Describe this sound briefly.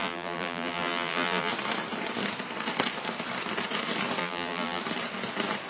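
Fireworks crackling densely and steadily: countless small sharp pops running together into a continuous rain-like crackle from a burning ladder-shaped pyrotechnic display.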